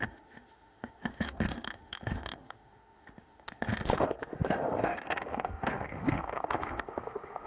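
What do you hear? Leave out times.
A camera dipped into the sea: a few knocks.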